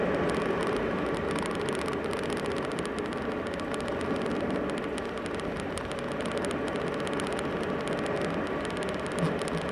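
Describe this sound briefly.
Steady engine and tyre noise inside a moving car's cabin.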